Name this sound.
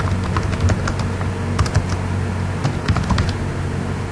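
computer keyboard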